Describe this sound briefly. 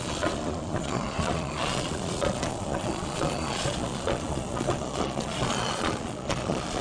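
La Meuse-built 0-2-0 tank steam locomotive moving slowly, with irregular knocks and clanks from its running gear and wheels on the track.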